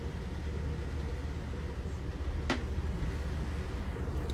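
Steady low road rumble inside a moving tour bus, heard through a phone's microphone, with one sharp click a little past halfway.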